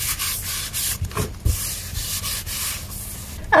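Hands rubbing and smoothing a paper print down onto a journal cover, in repeated strokes. A woman begins speaking near the end.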